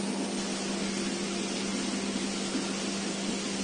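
Noodles and vegetables frying in a hot pan: a low, steady sizzling hiss with a faint steady hum, and a brief click near the end.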